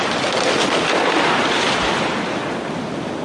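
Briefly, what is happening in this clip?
Blizzard wind blowing through a forest.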